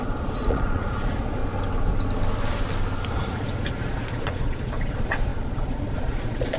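Boat engine running steadily at low speed, a low rumble with a constant hum, and a few sharp knocks scattered through.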